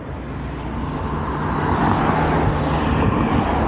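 Road traffic passing close by: a wash of tyre and engine noise that grows louder over the first two seconds and then holds steady over a low hum.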